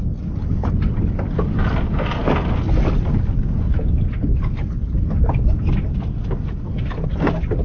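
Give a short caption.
Wind rumbling on the microphone while water laps and slaps against a small sailing dinghy's hull.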